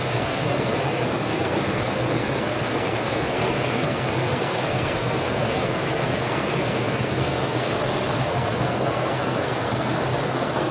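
A water jet rushing and splashing onto the paddles of a traditional water mill's horizontal water wheel as it turns: a steady, unbroken rush of water.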